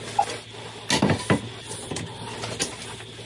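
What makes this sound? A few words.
wood handling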